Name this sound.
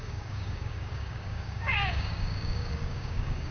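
bird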